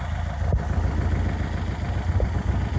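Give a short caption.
Air-cooled Volkswagen bus engines idling with a low, uneven rumble.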